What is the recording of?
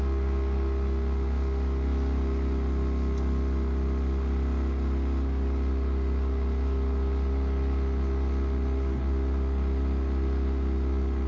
Sound effects > Other mechanisms, engines, machines
The sound at #0:11 is just the thing plinging to say its all warmed up. Yes we got a new one